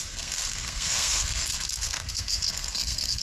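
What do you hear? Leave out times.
Small knife scraping the scales off a large whole red snapper: fast, dense scratching and clicking strokes.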